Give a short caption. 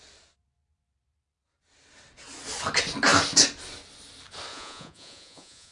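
A man's heavy breathing and gasps: a few faint breaths that die away, a pause.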